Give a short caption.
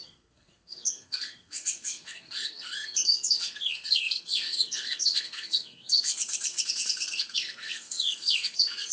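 Caged songbird, a 'congo', singing long, rapid twittering phrases in three long bouts.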